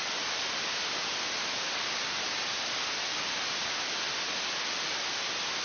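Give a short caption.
Steady, even hiss of background noise, with no distinct calls or knocks.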